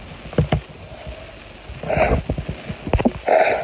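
A person's breath close to the microphone: two short breathy puffs, about two seconds and three and a half seconds in, with a few small clicks between.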